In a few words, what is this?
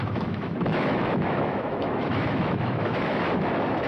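rain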